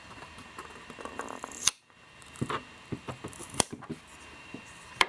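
Thin flexible 3D-printer build sheet bent by hand to pop a printed part free, giving sharp snapping clicks about two, four and five seconds in among lighter crackling and handling noise.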